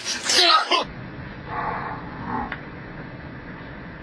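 A loud burst of voice, then, after a cut, the steady low rumble of a moving car's cabin with faint voices and a single click.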